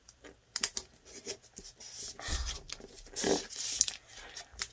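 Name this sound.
paper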